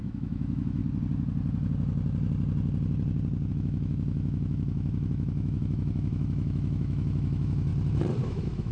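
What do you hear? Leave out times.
2014 Honda VFR800's V4 engine through a GPR aftermarket exhaust, idling steadily and revved in short throttle blips. A few single blips come spread apart.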